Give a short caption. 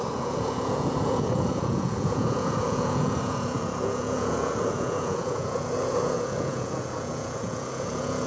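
Honda Shine 125 cc single-cylinder motorcycle engine running hard and steadily under load as it strains to pull a tractor on a tow rope, its rear tyre slipping on the dirt.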